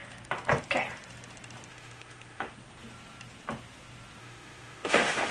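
A few light clicks and knocks as a small die-cast metal model wheel loader is handled and set down on a tabletop, then, near the end, a clear plastic blister tray and packaging rustling and crinkling, louder than the clicks.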